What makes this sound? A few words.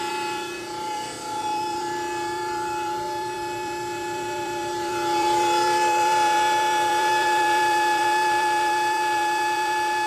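hydraulic pump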